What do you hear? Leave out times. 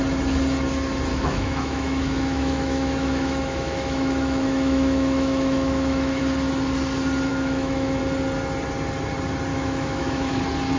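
Autec rollover car wash machine running.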